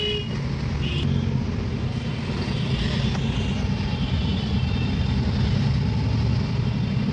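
City traffic heard from inside a moving taxi: a steady low rumble of engine and road, with several short horn toots from nearby vehicles, mostly in the first half.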